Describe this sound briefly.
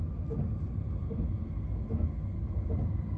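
Cabin noise inside a Shinkansen bullet train running along the line: a steady low rumble with scattered light clicks and a faint steady whine.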